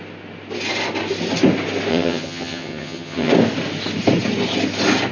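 Cardboard rustling and scraping as a perforated metal PC case panel is lifted out of its box, with a few sharp knocks of the panel against the box.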